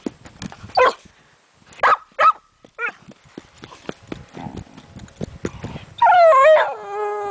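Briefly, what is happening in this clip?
A dog gives four short barks.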